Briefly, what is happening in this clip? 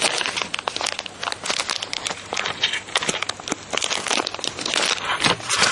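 Clear plastic bag crinkling and rustling as a capsule-toy figure is unpacked from its green plastic capsule, with clicks of the capsule plastic in dense, irregular bursts.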